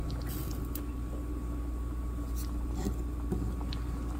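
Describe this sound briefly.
Stew simmering in a cast-iron skillet, with scattered soft wet pops and clicks from the bubbling and a spatula moving through it, over a steady low hum.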